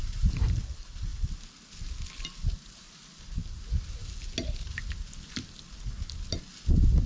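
Two metal forks clinking and scraping against a ceramic plate as cooked rabbit meat is pulled apart, in scattered sharp clicks. A low rumble with thumps runs underneath, loudest in the last second.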